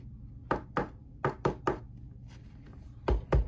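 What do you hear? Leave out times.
Sharp taps and clicks of trading cards and a rigid plastic toploader handled and knocked against a tabletop: about a dozen quick taps.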